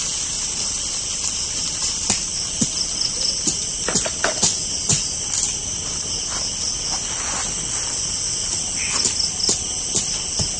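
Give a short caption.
Steady night chorus of insects, crickets chirring without a break.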